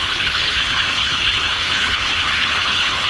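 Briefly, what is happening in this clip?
Loud, steady rush of wind buffeting a GoPro camera's microphone during high-speed wingsuit flight, with a deep rumble beneath it.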